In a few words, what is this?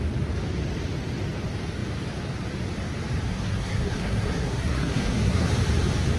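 wind and surf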